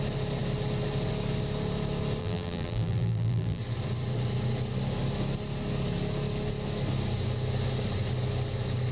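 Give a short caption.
Side-by-side UTV engine running steadily as it drives along a dirt trail, heard from inside the cab.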